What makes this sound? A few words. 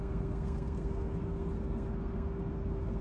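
mechanical drone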